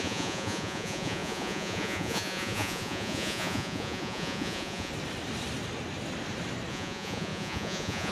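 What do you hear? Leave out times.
Freight train of covered hoppers and tank cars rolling slowly past, a steady rumble with the clickety-clack of wheels over the rail joints.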